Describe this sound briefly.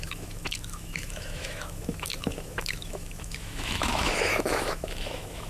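Close-miked mouth sounds of eating soft khichuri and fried fritters by hand: a steady run of wet clicks and smacks of chewing.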